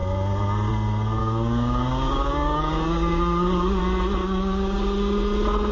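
Racing kart engine heard from on board. Its pitch sits low through a corner about half a second in, then rises steadily as the kart accelerates out onto the straight, and holds high near the end.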